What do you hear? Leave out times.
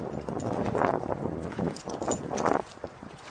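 Footsteps on rock and gravel with the click of trekking poles, as climbers walk uphill: a run of uneven scrapes and crunches with sharp ticks between them.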